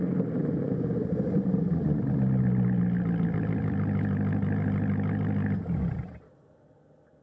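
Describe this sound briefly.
C6 Corvette Z06's 7.0-litre LS7 V8 running through a custom exhaust.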